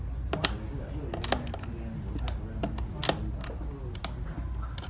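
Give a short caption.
Sharp, irregular clicks and clinks of a skate tool and screwdriver working the mounting nuts and bolts that fasten a skateboard truck to the deck.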